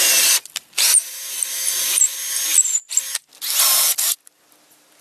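Ryobi cordless drill with a 5/16-inch bit running in several bursts as it bores the handle holes through a storm door's frame, stopping briefly between holes and going quiet for about a second before a last short run.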